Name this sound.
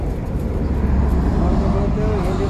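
voices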